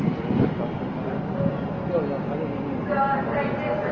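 Indistinct voices of people over steady background noise, with a brief held, higher-pitched call about three seconds in.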